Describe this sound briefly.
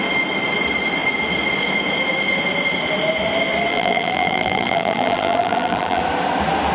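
Keisei 3000 series electric train at an underground platform.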